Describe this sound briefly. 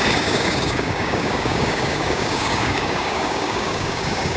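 Small sea waves washing over shoreline rocks: a steady rushing noise.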